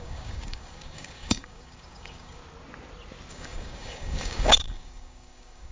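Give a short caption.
Golf driver swung through and striking a ball off the tee: a swish.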